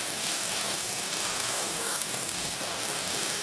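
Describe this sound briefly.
A 50 W fiber laser marking silver: a steady sizzling hiss while the beam works across the metal.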